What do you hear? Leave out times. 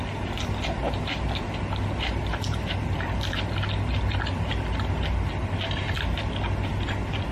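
Close-miked chewing of cumin-roasted lamb: many small, irregular wet clicks of the mouth working the meat. A steady low hum runs underneath.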